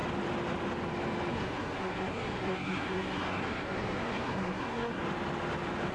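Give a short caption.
Steady drone of an aircraft's engine heard inside the cabin: a constant level with an unchanging hum.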